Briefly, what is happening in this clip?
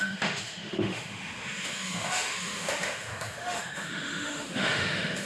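Plastic electric kettle and its power base being handled and set down on a desk.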